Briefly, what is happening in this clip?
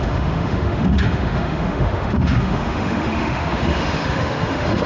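City street traffic: a steady wash of bus, taxi and car engines and tyres.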